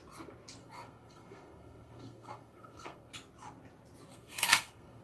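Raw Hongok apple being chewed with small crisp crunches, then one loud crisp bite into the apple near the end.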